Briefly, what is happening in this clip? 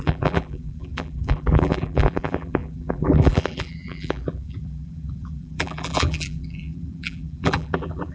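Knocks, taps and rustling from a phone being handled against clothing and a car's door trim.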